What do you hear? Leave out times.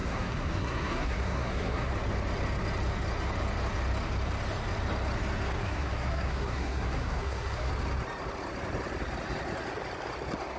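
Heavy diesel engine running hard with a deep, steady rumble during an attempt to pull a stuck truck free.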